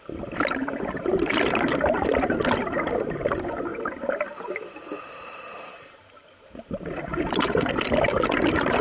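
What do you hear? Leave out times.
Scuba breathing heard underwater.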